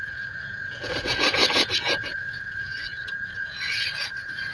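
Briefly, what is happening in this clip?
Scale RC crawler's rubber tyres and chassis scraping and rubbing against wooden planks in short bursts as it climbs over them.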